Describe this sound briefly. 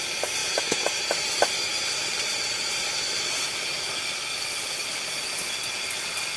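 Steady hiss of a brass pressure lantern burning, with a few short runs of sharp clicks standing out above it.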